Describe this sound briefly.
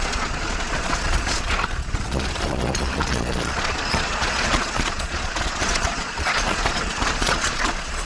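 Mountain bike descending a rocky trail at speed: tyres and bike clattering and rattling over rocks and dirt, with wind rumbling on the helmet-camera microphone.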